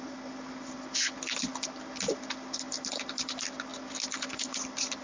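Paper and packaging rustling and crinkling as they are handled, a run of quick crackles starting about half a second in, over a faint steady low hum.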